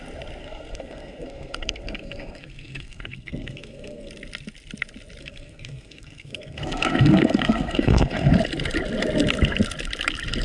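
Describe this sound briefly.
Water sounds picked up by a snorkeller's camera underwater.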